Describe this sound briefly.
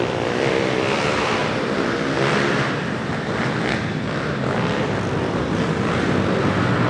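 Several dirt bike engines revving up and down as the bikes ride an indoor arenacross track, overlapping without a break.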